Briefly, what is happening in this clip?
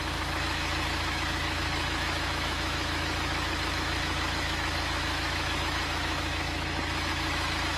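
BMW N47 four-cylinder diesel engine idling steadily on its first run after a timing chain replacement.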